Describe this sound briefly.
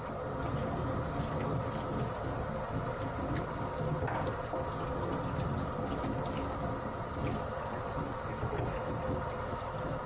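Tap water running steadily into a sink as wooden spatulas are rinsed under it, with occasional sharp knocks as the wooden utensils are handled, about eight over the stretch.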